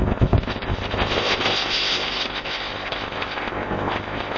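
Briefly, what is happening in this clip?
Loud wind buffeting the microphone over the rush of rough sea, with a motorboat running underneath.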